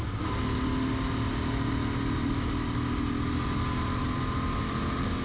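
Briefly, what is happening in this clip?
Royal Enfield Interceptor 650's parallel-twin engine and exhaust running steadily at road speed, its pitch drifting a little, with wind rush over the rider-mounted microphone.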